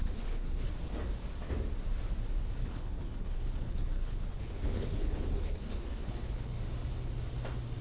vancouver, burrard street, hotel elevator
big hotel, pretending to be fancy, hotel elevator, servants and janitors entering and exiting on different floors
soundmap international
social ambiences/ listen to the people - in & outdoor nearfield recordings